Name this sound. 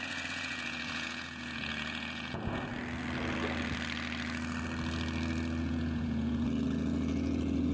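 tracked vehicle engine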